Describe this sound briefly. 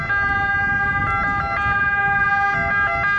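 Emergency-vehicle sirens sounding continuously, several steady tones at once with brief regular dips in pitch, over the rumble of vehicle engines.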